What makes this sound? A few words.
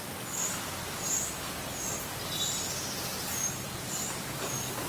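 chirping animal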